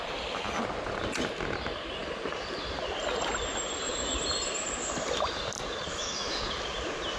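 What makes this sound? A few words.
fish splashing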